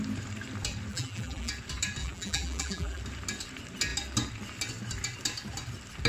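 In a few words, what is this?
whisk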